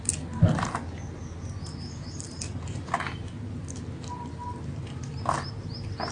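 Metal blade cutting through a scored bar of soap, breaking off small crunchy cubes: irregular sharp crackling clicks and short scrapes.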